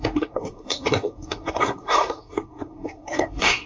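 Hard plastic clicking and tapping as a toy playset's plastic hook rail is worked and pressed into its plastic lid, with one loud snap just before the end.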